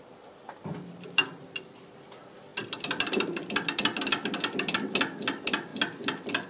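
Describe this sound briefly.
Micrometer being closed onto a freshly cut external thread.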